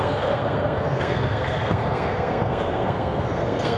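Basketball game in a gymnasium: a steady din of the hall with sneakers squeaking briefly on the hardwood floor and the ball bouncing now and then.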